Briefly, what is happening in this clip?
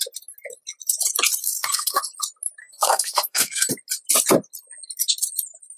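Irregular rustling and crinkling of shredded newspaper and dry sticks as a mother rodent pulls and rearranges her nesting material, in short bursts broken by sharp clicks.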